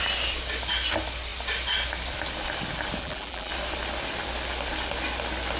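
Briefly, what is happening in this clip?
Steady hiss of a hot griddle frying.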